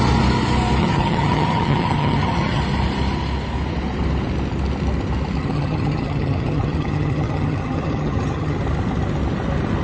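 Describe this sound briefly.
Road traffic on a bridge.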